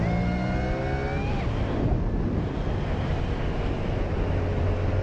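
Yamaha sport bike's engine revving up through the gear for about two seconds, then easing off and running steadily at a lower pitch, heard from the rider's seat with wind rushing past.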